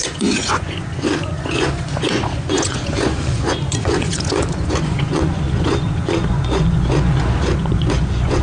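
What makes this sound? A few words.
chewing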